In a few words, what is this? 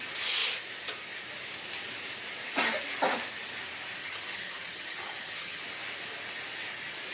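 goggles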